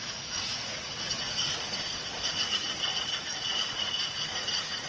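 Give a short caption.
Steady machine hum with one held tone from the K+H inline carbonation skid.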